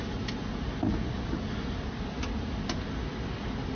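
Heat pump air handler's blower motor running steadily behind its closed access door, with a sharp knock about a second in and a few faint clicks.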